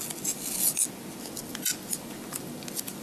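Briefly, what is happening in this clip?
Gray masking tape being pulled off its roll and broken into short pieces.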